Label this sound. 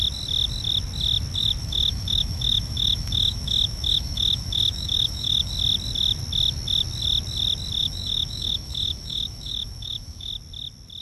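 insect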